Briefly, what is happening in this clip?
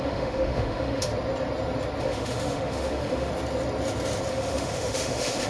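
Steady background hum in a small room, with a few faint clicks and rustles as artificial flower stems are handled and pushed into floral foam in a wicker basket.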